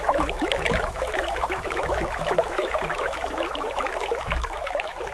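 Creek water babbling and gurgling steadily, slowly fading toward the end.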